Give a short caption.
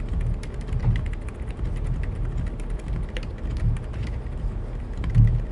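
Continuous typing on a CIY Tester68 mechanical keyboard fitted with 'Ender' silent frankenswitches (Holy Panda clone housings with Zifriend Panda stems). The keystrokes come in a steady, dense stream and sound mostly low in pitch.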